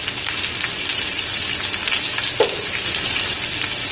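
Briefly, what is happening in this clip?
Pork belly cubes sizzling with scattered pops as they sear in a dry nonstick pan, frying in the fat rendered out of the meat.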